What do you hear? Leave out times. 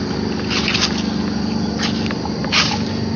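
Steady high-pitched insect chirring.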